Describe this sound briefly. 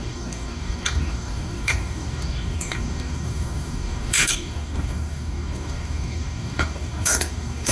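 Light metal clicks and clinks as the brake pads are worked out of a Can-Am Maverick X3's brake caliper.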